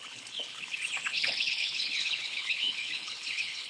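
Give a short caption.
Several songbirds singing and calling at once in an overlapping chorus.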